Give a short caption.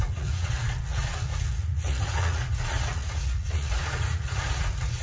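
Electroacoustic sound band played over loudspeakers, built from layered, processed recordings of everyday found objects.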